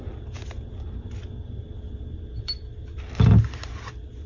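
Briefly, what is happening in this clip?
Metal and plastic parts of a folding survival shovel clicking and clacking as they are handled and pulled apart.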